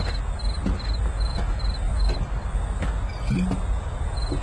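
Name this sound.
ambience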